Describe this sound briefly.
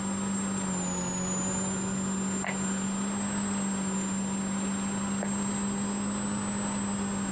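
Polaris RZR Pro R's 2.0-litre four-cylinder engine running at steady high revs as the side-by-side drives fast on a dirt track, with tyre and wind noise underneath.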